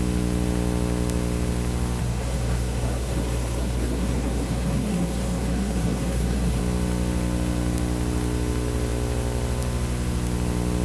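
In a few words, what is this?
drone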